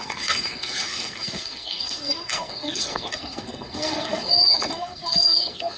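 Chickens clucking faintly, with two short calls in the second half, and a few light clicks.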